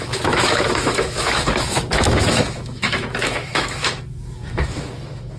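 Sheet of paper (a large kit instruction sheet) rustling and crinkling as it is handled and folded away, dense and irregular for about four seconds, then only a few faint light ticks.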